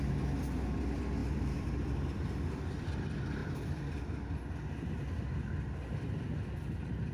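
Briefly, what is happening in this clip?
A freight train passing close by, led by GE AC4400CW diesel-electric locomotives.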